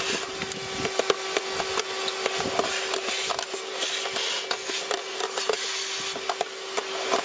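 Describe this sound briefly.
Vacuum cleaner running with a steady hum and rushing suction while a stiff paintbrush scrubs dirt loose inside a plastic air filter box, with many small scratches and clicks of grit going into the nozzle.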